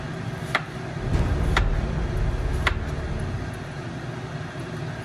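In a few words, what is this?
knocking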